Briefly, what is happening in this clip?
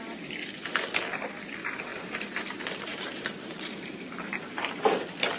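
Rustling and crinkling of paper and plastic with scattered light clicks and clatter of utensils and plates, as people eat at tables in a small room.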